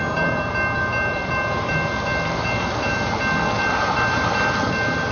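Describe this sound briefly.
Railroad crossing signal bell ringing steadily over a low train rumble and the hiss of rain-soaked road noise.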